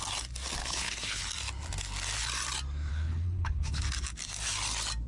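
Steel hand trowel scraping over wet concrete in several long strokes, giving a slab's edge its final trowel-off, over a steady low hum.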